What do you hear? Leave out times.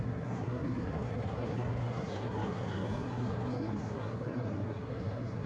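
Steady distant city traffic hum, with many small birds chirping over it throughout.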